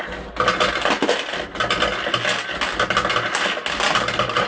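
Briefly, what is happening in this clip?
'Bully for You' fruit machine paying out: the coin hopper running.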